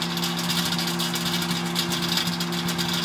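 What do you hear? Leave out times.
Microwave oven running with a steady hum, over a continuous dense crackle from a de-glassed 12W6 vacuum tube arcing and burning inside it.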